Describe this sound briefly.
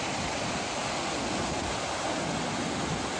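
River in flood, fast muddy floodwater rushing.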